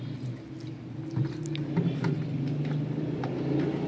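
A low, steady hum with scattered light clicks and small knocks over it.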